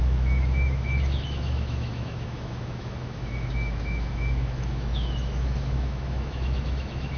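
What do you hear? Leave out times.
Wild songbirds calling.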